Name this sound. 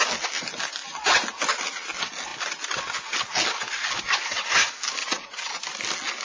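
balloon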